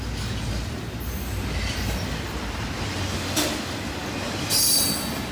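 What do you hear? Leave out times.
Double-stack intermodal freight train rolling past close by: a steady rumble of wheels on rail, with a few sharp clicks and squeaks.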